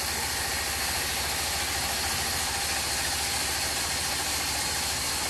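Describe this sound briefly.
Engine-driven sawmill circular saw bench running steadily as a plank is fed through the blade: a constant, even mechanical drone.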